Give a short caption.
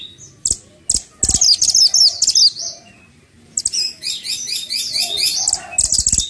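Caged mantenan gunung songbird singing in bursts of rapid, high twittering phrases.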